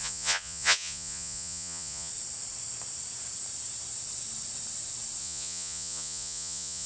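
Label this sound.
rifle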